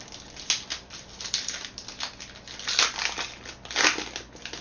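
Foil trading-card pack wrapper crinkling and crackling as it is pulled open by hand, in irregular crackles, loudest about three and four seconds in.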